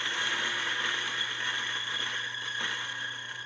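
Eureka Oro Mignon Single Dose 64 mm flat-burr grinder grinding a dose of coffee beans at a coarse setting. It is very loud: a steady motor whine over a dense crunching rattle. The grinding noise grows quieter in the last second or so while the motor keeps running.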